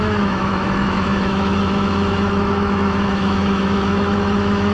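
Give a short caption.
Hovercraft engine running steadily at speed.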